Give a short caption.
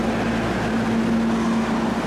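Hankyu commuter train standing at an underground subway platform with a steady low hum from the train over the platform's noise, while its doors slide shut.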